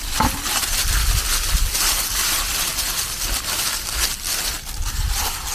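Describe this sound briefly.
Plastic disposable gloves crinkling and squelching as hands rub a wet saffron marinade into raw chicken, in soft irregular strokes.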